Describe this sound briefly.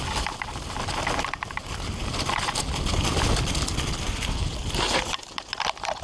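A fully rigid singlespeed mountain bike (Redline Monocog) rattling and clicking over a rough forest trail on a fast descent, with heavy wind rumble on the helmet-camera microphone.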